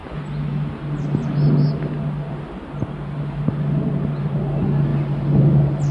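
A motor vehicle's engine running with a steady low hum, slowly growing louder, with a few brief high bird chirps about a second in and again near the end.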